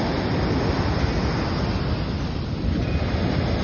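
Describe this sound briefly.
Surf breaking and washing up a sandy beach, with wind buffeting the microphone.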